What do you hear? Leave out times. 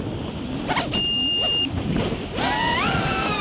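Brushless motors and 5-inch three-blade propellers of an FPV freestyle quadcopter whining.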